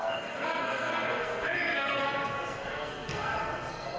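Several voices shouting and calling out at once, coaches and spectators yelling to wrestlers on the mat, echoing in a large gym.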